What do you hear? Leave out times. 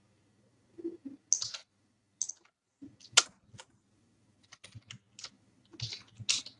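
Computer keyboard typing: irregular key clicks in short runs.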